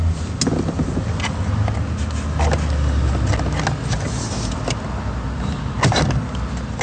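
A flathead screwdriver clicking and scraping against the shifter base as the stock rubber shifter bushings are pried out: a handful of sharp clicks, two close together near the end. A steady low rumble runs under it.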